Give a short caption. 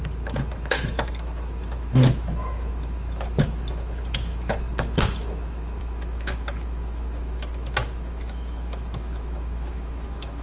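Irregular small clicks and taps of plastic and metal model parts being handled and pressed into place on a diecast Scania model truck cab.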